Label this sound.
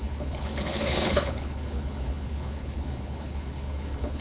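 sewing machine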